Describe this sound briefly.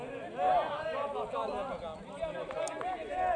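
Men's voices talking and calling out, more than one at a time.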